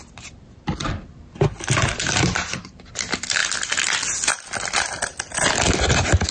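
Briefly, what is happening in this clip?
A foil Sorcery.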